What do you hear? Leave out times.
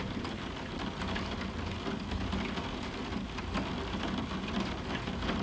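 Steady medium summer rain falling on a roof window, countless drops ticking on it over an even hiss, with no thunder.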